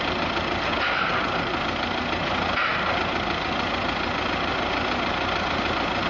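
An engine idling steadily with an even low pulse, with two short, higher-pitched noisy bursts about a second and a half and two and a half seconds in.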